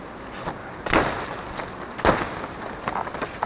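Brief rustling of undergrowth, then two sharp, loud cracks about a second apart.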